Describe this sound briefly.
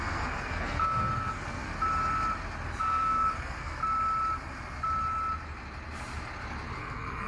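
Diesel engine of a SHANTUI L55-B5 wheel loader running as the machine moves on a lowboy trailer.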